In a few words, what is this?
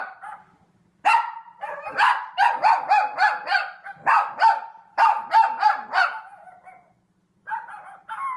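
dog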